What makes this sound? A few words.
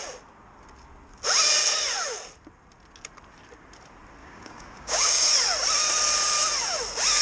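power tool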